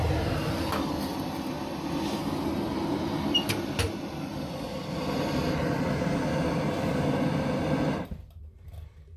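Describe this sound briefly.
A steady mechanical drone.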